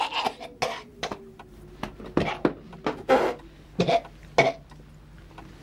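A man coughing in a hard fit: about nine sharp coughs over the first five seconds, then stopping.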